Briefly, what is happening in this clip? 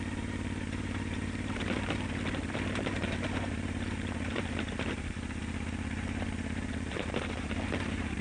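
Moto Guzzi Stelvio NTX's transverse V-twin engine pulling steadily on a loose gravel track.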